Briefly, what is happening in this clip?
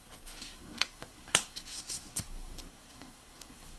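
Hands handling a grid-page journal in a clear plastic cover: a card sliding out of and into the cover's pocket, with irregular rubbing, scraping and rustling and scattered light taps and clicks.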